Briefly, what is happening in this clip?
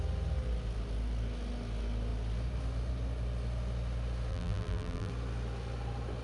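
Caterpillar 312B hydraulic excavator's diesel engine running steadily as it digs and dumps dirt into a dump truck.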